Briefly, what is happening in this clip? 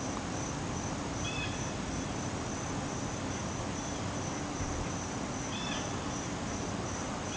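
Crickets chirping in a steady, fast, high-pitched pulse.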